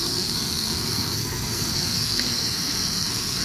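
Heat-gun attachment blowing hot air onto heat-shrink tubing, a steady even hiss.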